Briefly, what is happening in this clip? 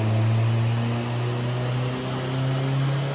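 VW Lupo's converted 1.8-litre 20-valve turbocharged four-cylinder (AUM) engine running on a rolling-road dyno through a full decat exhaust.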